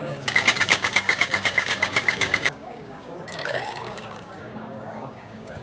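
Ice rattling in a metal cocktail shaker shaken hard, a fast even rattle of about ten strokes a second for a little over two seconds, then a shorter burst of shaking about three seconds in.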